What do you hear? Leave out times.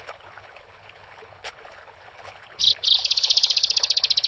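Bar-winged prinia (ciblek) singing.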